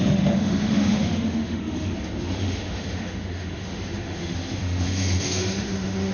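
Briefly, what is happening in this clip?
Freight train rolling past: lumber-loaded centerbeam flatcars running on steel wheels and rails, a continuous rumble with a steady low hum and bursts of high hiss.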